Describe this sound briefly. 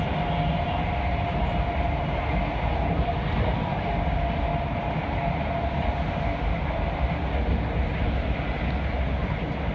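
An electric commuter train passing over a bridge, a steady running sound.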